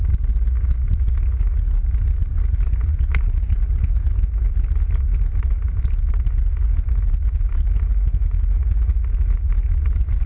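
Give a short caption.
Steady low rumble of a car driving at an even speed, engine and road noise heard from inside the cabin, with a few faint ticks.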